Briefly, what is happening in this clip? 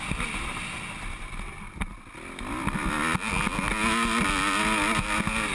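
Dirt bike engine being ridden hard, revving up and dropping back again and again as the throttle opens and closes through the gears, heard from the rider's helmet camera.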